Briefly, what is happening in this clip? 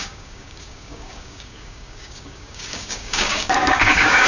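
Rustling and knocking from wheels being handled.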